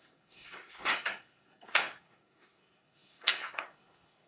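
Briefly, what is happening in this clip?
A large book being handled and moved close to the microphone: four bursts of rustling and knocks.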